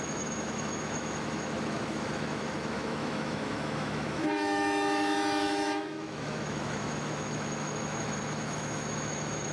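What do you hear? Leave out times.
CC 201 diesel-electric locomotive's engine running with a steady hum.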